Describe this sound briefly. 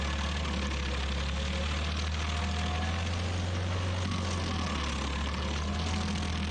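Rayco RG50 stump grinder's engine running hard while its cutter wheel grinds through a stump. The engine note wavers and sags several times as the wheel bites into the wood.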